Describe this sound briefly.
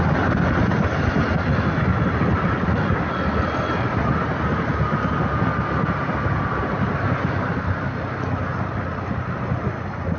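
Bajaj Platino 110 motorcycle riding along, its single-cylinder four-stroke engine running under wind noise on the microphone.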